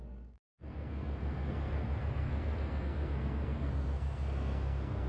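A sportfishing boat's engines running under way: a steady low drone under a loud, even rush of wind and water. A brief break to silence comes less than a second in, after which it runs on steadily.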